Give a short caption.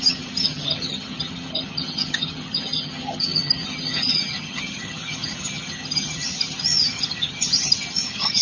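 Insects giving a steady, high-pitched drone, with scattered bird chirps over it.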